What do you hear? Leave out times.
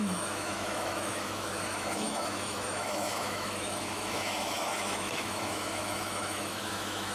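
Vacuum cleaner running on its weakest setting, its hose nozzle sucking at a cat's fur to pick up loose hair; the suction noise swells briefly a few times.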